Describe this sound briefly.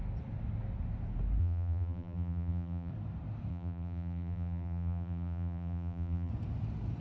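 Motor grader's diesel engine running steadily as the grader drives closer.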